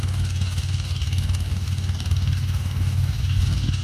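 A small engine running steadily, with a constant low hum and a fast, even pulse.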